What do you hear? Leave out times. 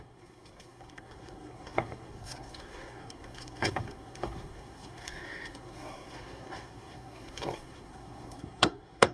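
Hammer blows on a steel bolt, driving a stuck strut-to-knuckle bolt out of the steering knuckle.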